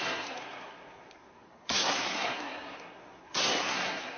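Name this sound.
gunshot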